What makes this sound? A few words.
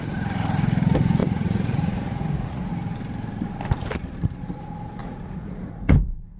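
vehicle engine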